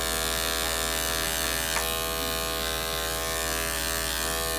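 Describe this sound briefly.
Electric dog grooming clipper running steadily as it shaves a dog's curly coat short, a constant buzzing hum.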